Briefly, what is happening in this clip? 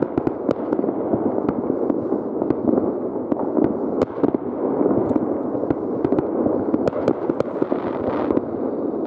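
Many fireworks and firecrackers going off at once: a continuous rumble of overlapping bangs, with many sharper cracks scattered throughout.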